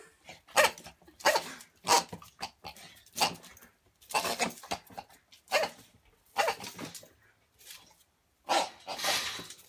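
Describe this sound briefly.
A dog playing with a rubber pig toy.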